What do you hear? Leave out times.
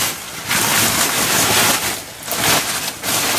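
A woven plastic sack being pulled open and handled, rustling in repeated strokes.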